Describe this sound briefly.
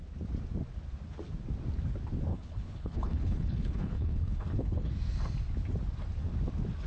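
Wind buffeting the microphone, a steady low rumble, with scattered small clicks and knocks from hands working the fishing line in a wooden boat.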